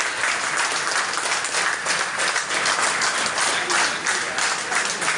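A group of people clapping their hands in sustained, continuous applause.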